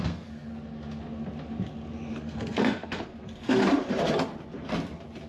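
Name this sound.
chest freezer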